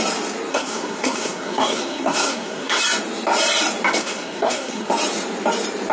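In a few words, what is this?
spoon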